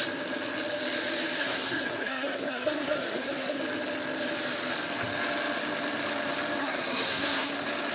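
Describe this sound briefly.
Belt-driven wood lathe running with a steady hum while a hand-held chisel cuts a spinning wooden rolling pin; the scraping of the cutting comes and goes as the tool is worked along the wood.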